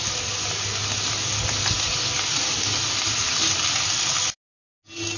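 Potato, green bean and carrot pieces sizzling steadily in hot ghee in a nonstick kadai, with a wooden spatula stirring them. The sizzle drops out completely for about half a second near the end, then returns.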